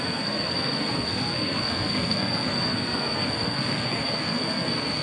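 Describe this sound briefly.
Steady rush of flowing river water, with a constant high-pitched insect drone over it from the riverside vegetation.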